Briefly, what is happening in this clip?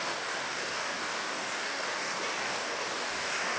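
Shallow river flowing steadily over stones, an even rush of water.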